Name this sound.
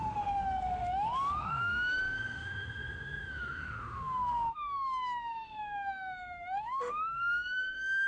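ambulance siren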